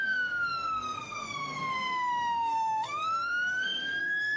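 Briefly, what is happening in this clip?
Fire engine sirens.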